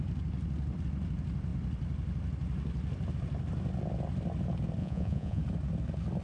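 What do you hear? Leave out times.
ATV engine running steadily under load as the quad wades through a deep mud hole.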